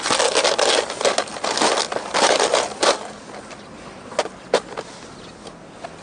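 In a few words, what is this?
tackle box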